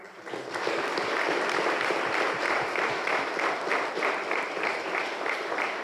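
Audience applauding. After a couple of seconds the clapping falls into an even rhythm of about three claps a second.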